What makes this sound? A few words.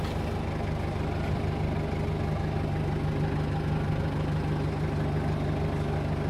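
forklift engine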